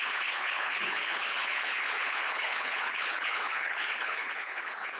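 Audience applauding, clapping fading slightly near the end.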